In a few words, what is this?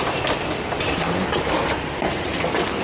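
whisper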